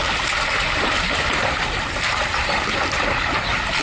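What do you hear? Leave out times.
Swimming-pool water splashing and lapping close to the microphone, stirred by a swimmer's strokes, with many small sharp splashes and drips throughout.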